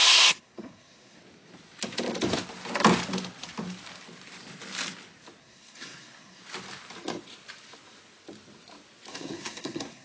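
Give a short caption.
Tarp rustling and PVC pipes knocking and clattering as a tarp canopy is fitted over a PVC pipe frame.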